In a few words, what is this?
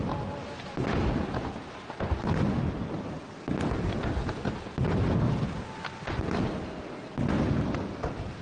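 fireworks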